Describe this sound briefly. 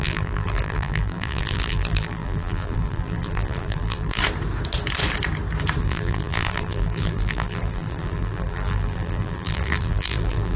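Knife blade slicing and scraping through wax honeycomb: faint crackling and tearing of the comb.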